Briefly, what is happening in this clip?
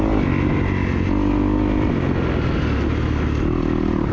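Dirt bike engine running hard on a trail ride, its pitch climbing and falling again and again as the rider works the throttle and gears.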